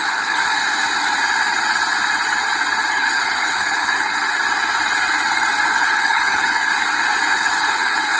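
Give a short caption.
STARS air ambulance helicopter running on the ground before takeoff: a steady turbine whine over a rushing noise that stays even throughout.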